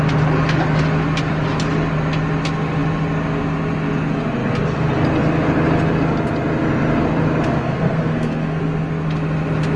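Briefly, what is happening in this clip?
Valtra tractor engine running steadily under way, heard from inside the cab, with scattered sharp ticks.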